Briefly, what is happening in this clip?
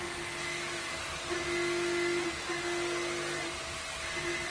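Combimaster high-feed milling cutter roughing 42CrMo4 alloy steel on a CNC milling machine.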